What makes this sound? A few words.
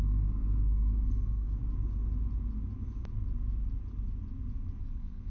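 vehicle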